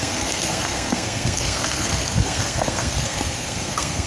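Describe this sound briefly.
Hands squelching and sloshing through wet mud and shallow water, with small scattered clicks and splashes over a steady watery noise.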